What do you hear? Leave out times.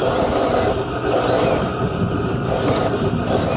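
Radio-controlled model tanks driving over loose pebbles: small electric motors and plastic gearboxes whirring, with a low hum that shifts in pitch, and the tracks scraping on the stones.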